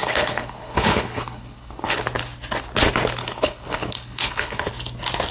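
Wrapper of a Topps 2020 Opening Day baseball card pack being torn and peeled open by hand, giving quiet, scattered crinkles and small tearing crackles.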